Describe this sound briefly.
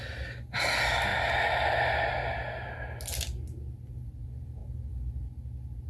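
A person's breath: a soft breath.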